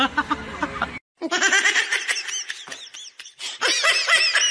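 People laughing in quick repeated bursts, with a brief cut to silence a little over a second in before the laughter starts again.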